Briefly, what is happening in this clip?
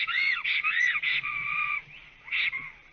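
Black stork singing.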